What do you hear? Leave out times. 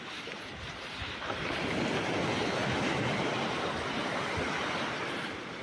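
Wind buffeting the microphone.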